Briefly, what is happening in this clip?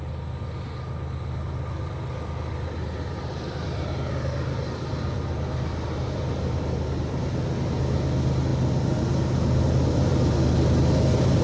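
Diesel locomotives of an approaching freight train, a GE ES44AH leading an EMD SD70MAC, running under power. Their low engine drone grows steadily louder as the train closes in.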